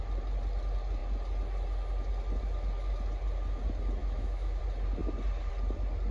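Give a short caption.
V/Line N class diesel-electric locomotive running as it creeps slowly along the tracks hauling passenger carriages: a steady low engine rumble, with a few knocks and clicks from the wheels and rails.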